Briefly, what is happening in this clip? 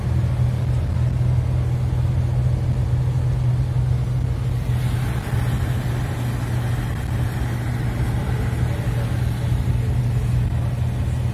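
Car interior noise while driving on a wet road.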